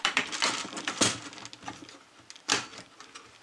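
Plastic and metal clicks and knocks from an A&K M249 airsoft gun being handled as its box magazine is fitted into the feed. There are a few sharp clicks, the sharpest about a second in and again about two and a half seconds in.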